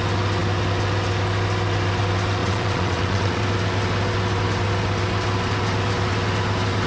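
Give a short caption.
International 1256 tractor's six-cylinder turbo diesel running steadily under load, driving a New Holland 790 forage harvester that is picking up and chopping a windrow of sorghum-sudangrass into a chopper wagon. The sound holds at a constant pitch and level throughout.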